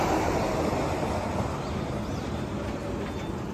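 Heavy Ashok Leyland lorry pulling a low-bed trailer with an excavator on it, passing close by: a dense rush of engine and tyre noise, loudest at first and slowly easing off.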